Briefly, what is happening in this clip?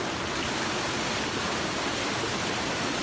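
Steady rush of a small stream cascading over rocks.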